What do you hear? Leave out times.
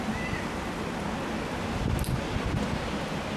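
Low steady rumble of an M28 tram approaching slowly on curved track.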